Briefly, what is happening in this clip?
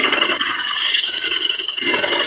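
Wet scrubbing of a rusty handsaw blade with a soapy cloth in a steel basin of detergent foam, scouring off the rust: a continuous scratchy rubbing that rises and falls with the strokes.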